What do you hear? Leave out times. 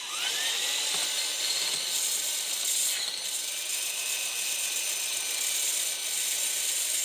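Power tools working a rusty steel tube: an electric drill spins the tube while a Bosch belt sander sands it, the motor whine rising and falling in pitch.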